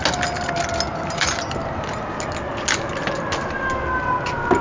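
Keys jangling with a string of sharp metallic clicks and handling knocks, over a faint long tone that slowly falls in pitch.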